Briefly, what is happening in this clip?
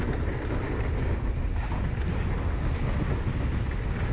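Wind buffeting the camera microphone of a mountain bike descending at about 32–34 km/h, over the crunch and crackle of tyres rolling on a loose, dry dirt-and-stone trail, with small rattles and clicks from the bike.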